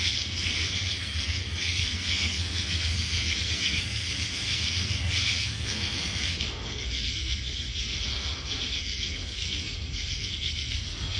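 Night-time woods ambience: a steady, rapidly pulsing chorus of insects, with a low hum beneath.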